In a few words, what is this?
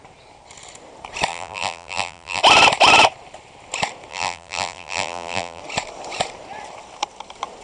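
airsoft gun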